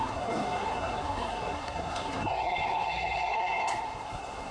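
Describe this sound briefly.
Seibu 10000 series New Red Arrow limited express running past on a nearby track with a steady rumble.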